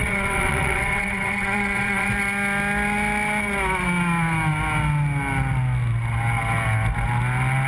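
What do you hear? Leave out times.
Go-kart engine running hard on track, its pitch rising on the straights and falling each time the throttle is lifted for a corner.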